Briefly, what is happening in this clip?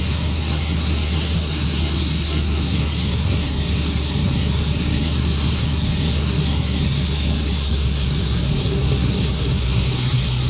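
Cessna 150's four-cylinder Continental O-200 engine and propeller droning steadily in the cabin, under a broad rush of wind noise. The engine note changes pitch a few times, as power is adjusted on the approach to land.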